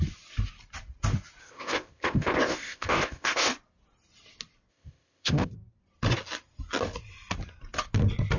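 Irregular knocks, thumps and rustles from plush toys and other objects being handled close to the microphone, with a lull about four to five seconds in.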